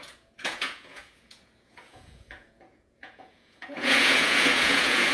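Clicks and knocks as a blender pitcher is seated on its base and the control panel is pressed. About three and a half seconds in, a Ninja countertop blender starts suddenly and runs loud and steady, crushing frozen banana, pineapple and ice.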